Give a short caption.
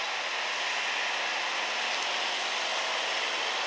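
Street-stock gas pickup truck's engine running hard under load while pulling the weight sled, a steady, even rush of noise with no rise or fall.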